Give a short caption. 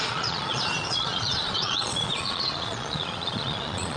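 Small songbirds singing and chirping in a busy chorus, with many short high calls and trills overlapping.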